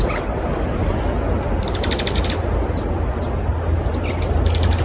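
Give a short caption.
Small songbirds foraging in a flock, giving scattered high, short chirps and quick rattling twitters, over a faint low steady rumble.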